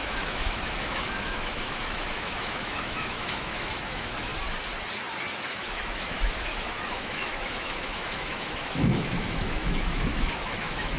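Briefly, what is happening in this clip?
Heavy rain falling steadily on a concrete street and roofs.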